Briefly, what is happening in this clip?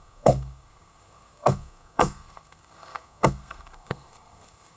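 Small axe chopping protruding branch stubs off a bark-covered wooden shelter pole.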